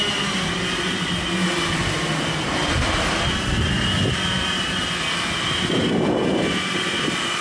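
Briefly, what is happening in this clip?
Hexacopter's six electric motors and propellers whirring as it hovers in strong wind, the pitch wavering up and down as the motors speed up and slow to hold position against the gusts. Wind buffets the microphone.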